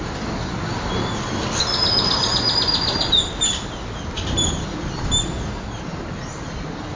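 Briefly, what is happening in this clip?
Birds calling over steady outdoor background noise.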